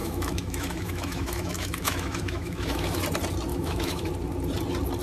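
Soft crinkling and small clicks of a thin plastic bag and necklaces being handled by hand, over a steady low hum.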